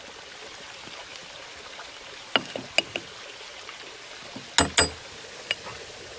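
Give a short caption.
Cookware and utensils handled during food preparation.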